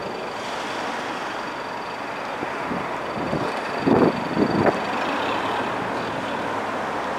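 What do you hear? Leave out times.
Street traffic noise on wet, slushy roads.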